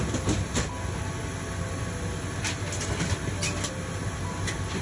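Steady hum of an airliner's ventilation at the gate, with scattered sharp metal clinks and knocks from galley catering carts being handled. The loudest knocks come right at the start and just under a second in, with a cluster of lighter clinks about three to four seconds in.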